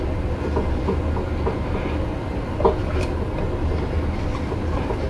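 Small clicks and taps of plastic parts being handled as a sea scooter's green plastic gear housing is fitted together, with one sharper click about two and a half seconds in, over a steady low hum.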